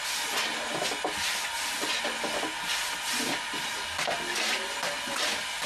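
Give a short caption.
Irregular knocks, clatters and scraping of household objects being handled and rubbed.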